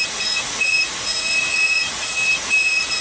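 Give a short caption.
CNC milling machine cutting with flood coolant.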